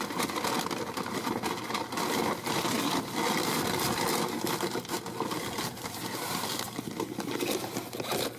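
A brown paper lunch sack crinkling and rustling as it is opened and rummaged through by hand, in a steady run of irregular crackles.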